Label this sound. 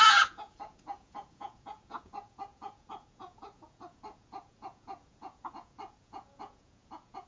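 chicken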